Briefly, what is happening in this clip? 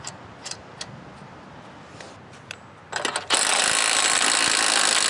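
Light metal clicks as the flywheel nut is turned down by hand.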